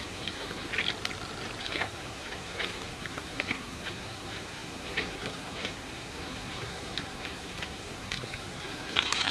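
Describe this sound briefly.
Close-miked biting and chewing of a crisp-edged hotteok, a Korean sweet filled pancake.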